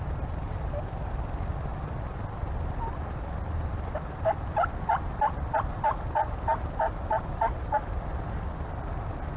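Wild turkey yelping: a series of about a dozen evenly spaced notes, about three a second, that swell and then fade, starting about halfway through.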